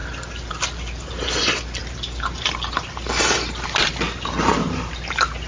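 A person biting into and chewing a slice of hot thin-crust pizza: scattered small crunches and wet mouth sounds, with one sharper click about two-thirds of the way through, over a low steady hum.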